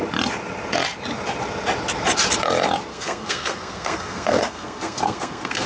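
Pigs crowded in a livestock transport trailer panting hard, with short louder grunts about one, three and four and a half seconds in. The hard panting is a sign of heat stress.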